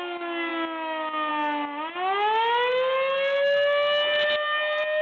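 Fire engine siren with a rich, many-toned sound. Its pitch slides slowly down for about two seconds, climbs back up over the next second and a half, then holds high and steady.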